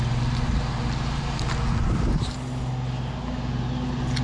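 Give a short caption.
A steady low motor hum with a few light clicks and knocks.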